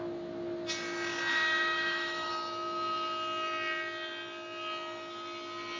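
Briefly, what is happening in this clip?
A woodworking jointer running with a steady hum while a board is fed across its spinning cutterhead.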